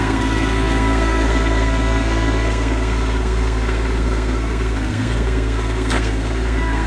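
Rural King RK25 compact tractor's diesel engine running steadily as the tractor drives with a stack of pallets on its loader forks, with a thin steady whine over the engine. A faint click comes about six seconds in.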